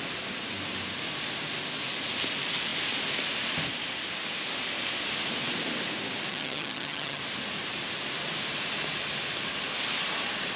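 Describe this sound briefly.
Heavy rain falling on an open umbrella held overhead and on the wet street: a steady hiss.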